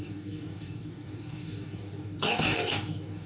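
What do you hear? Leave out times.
Steady low mechanical hum.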